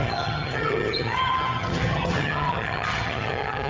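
Sneakers squeaking on a hardwood gym floor as dodgeball players sprint off the line in the opening rush, with voices in the hall and a sharp knock just before two seconds in.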